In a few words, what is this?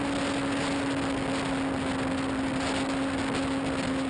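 RC plane motor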